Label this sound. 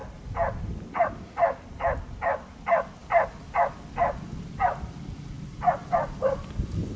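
dog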